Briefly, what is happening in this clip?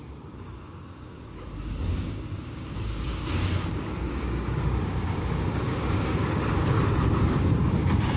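MAN TGS 33.440 truck's diesel engine running as the loaded container truck approaches and drives past.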